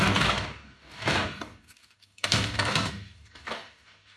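Toy rifles dropped one after another into a hard plastic storage crate: four clattering thuds about a second apart, the last one softer.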